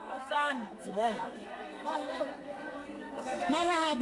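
Several people talking at once, a low chatter of overlapping voices between the amplified microphone voice's lines.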